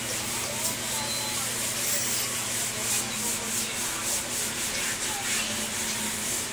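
Cloth rag scrubbed back and forth by hand on a plank floor: a quick run of short rubbing strokes, with a steady low hum underneath.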